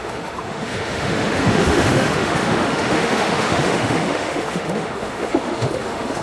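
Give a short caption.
Waves breaking and washing ashore.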